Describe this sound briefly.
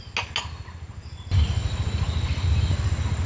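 Parchment paper being cut with scissors and handled, crinkling and rustling in short bursts, with a few sharp taps as small ceramic dishes are set down on a wooden board.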